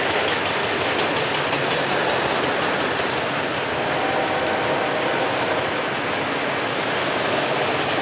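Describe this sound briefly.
Autorack freight cars of a Florida East Coast Railway train rolling past, with a steady rumble and clatter of wheels over the rails.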